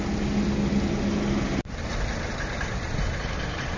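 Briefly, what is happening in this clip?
A vehicle engine running steadily with a low hum, under a rushing background noise.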